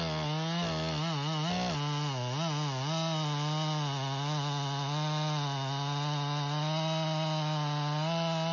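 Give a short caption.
Ported Husqvarna 365 Special two-stroke chainsaw cutting through a large log at full throttle.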